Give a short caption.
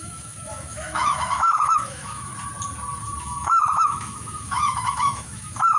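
Zebra dove (perkutut) cooing.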